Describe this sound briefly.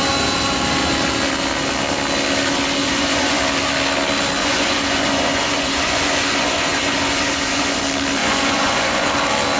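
Electric radio-controlled model helicopter spooling up.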